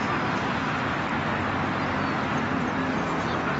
Courtenay Park, Newton Abbot, Devon, UK - World Listening Day 2014
Evening sounds in Courtenay Park, Newton Abbot Devon. Traffic, children playing, dogs running after balls, swifts, herring gulls, bees, voices ...